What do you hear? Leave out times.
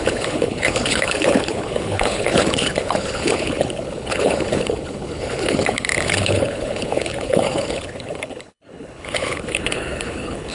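River water splashing and rushing around a wading angler.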